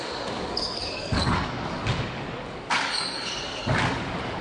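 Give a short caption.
A squash rally on a hardwood court.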